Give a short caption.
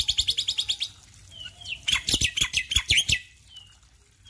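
Male black-winged myna (jalak putih) singing.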